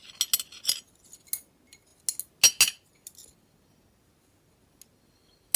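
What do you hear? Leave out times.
Chopsticks clicking and clinking against a plate.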